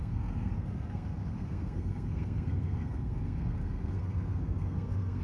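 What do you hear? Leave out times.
Car engine and exhaust running with a loud, deep rumble that slowly builds.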